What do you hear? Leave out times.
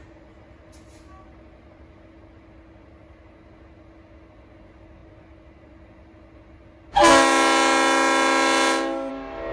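Diesel locomotive idling with a steady hum.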